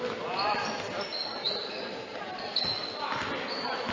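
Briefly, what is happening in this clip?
Basketball game sound in a gymnasium: a basketball bouncing on the hardwood floor amid crowd chatter, with sneakers squeaking on the court.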